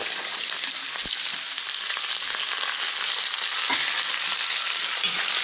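Sliced beef sizzling in a large steel wok as chopped green vegetables are tipped in and stirred with a wooden spatula. The sizzle grows louder about halfway through, with a few short knocks of the stirring.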